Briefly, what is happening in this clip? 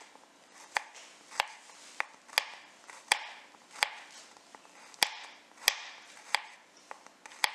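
Kitchen knife slicing garlic cloves on a wooden cutting board.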